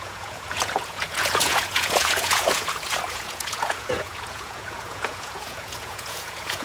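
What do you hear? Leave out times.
Shallow woodland creek trickling and flowing over stones and leaf litter, a steady water sound.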